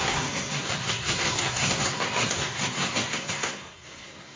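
Airsoft guns firing in a mine tunnel: a rapid run of sharp clacking shots for about four seconds, then stopping.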